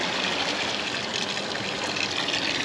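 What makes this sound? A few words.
bath tap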